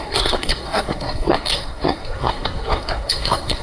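Close-miked chewing of a mouthful of cold-dressed tilapia fish skin rolls: an irregular run of crisp, crunchy clicks as the springy skin is bitten through.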